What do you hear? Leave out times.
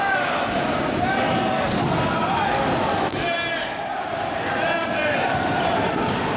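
Dodgeballs bouncing and smacking off a gym floor during play, with players' voices shouting and calling over one another throughout, echoing in a large hall.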